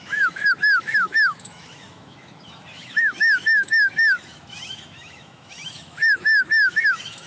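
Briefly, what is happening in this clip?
Alexandrine parakeet calling loudly at close range.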